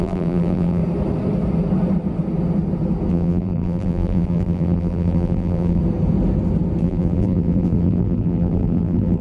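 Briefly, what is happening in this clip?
Jet airliner heard from inside the cabin while it rolls along the runway at speed: engines and wheels give a loud, steady rumble.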